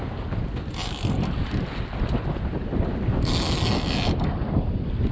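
Wind buffeting the microphone on a boat at sea, a steady rumble, with short bursts of hiss about a second in, again around three and a half seconds and near the end.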